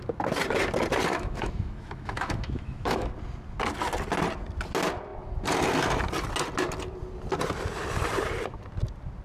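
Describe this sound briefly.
Irregular handling noise close to the microphone: clicks, knocks and rustles of a plastic package and tools being handled, and of the head-worn camera being knocked about as it is repositioned.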